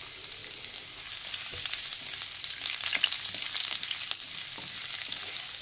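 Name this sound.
frying garlic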